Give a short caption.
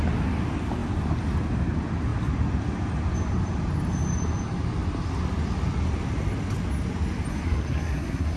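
City street traffic noise.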